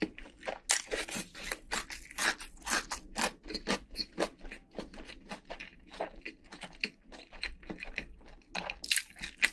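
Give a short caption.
Close-miked crunching and chewing of crispy fried chicken: many crisp bites and chews in quick succession with wet mouth sounds.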